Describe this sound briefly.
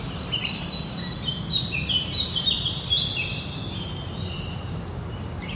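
Songbirds singing outdoors in bursts of quick, twittering chirps, phrase after phrase, over a steady low rumble of outdoor background noise.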